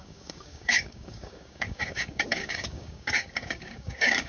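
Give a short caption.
Utensils clinking and knocking against camp cookware and tableware.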